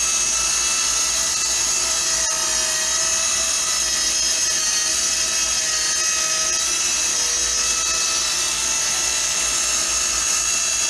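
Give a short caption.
Small electric motor of a cup turner running steadily, slowly turning a tumbler; a steady whine made of several tones that waver slightly in pitch.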